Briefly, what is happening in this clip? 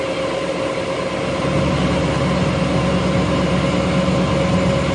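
Diesel pickup engine idling, heard right at the exhaust outlet of an axle-dump exhaust.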